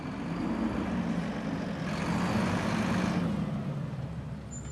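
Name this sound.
garbage truck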